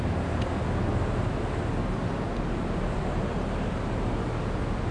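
Hydraulic power unit of a Harris Badger two-ram baler running: a steady electric-motor and pump hum under an even rushing noise.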